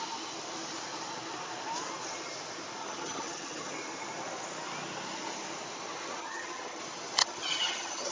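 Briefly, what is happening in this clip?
Steady high-pitched insect drone.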